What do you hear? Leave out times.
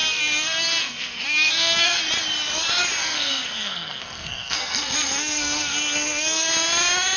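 Radio-controlled racing motorcycles running laps, their small motors revving up and down in pitch over and over as they accelerate down the straights and slow for the corners, sometimes more than one at once.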